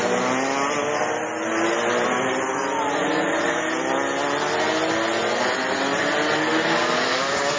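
Several racing kart engines running together at high revs, their overlapping pitches repeatedly rising as the karts accelerate out of the corners.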